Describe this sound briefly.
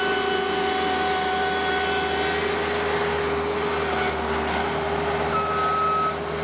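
Bobcat skid-steer loader's engine running steadily as it works dirt.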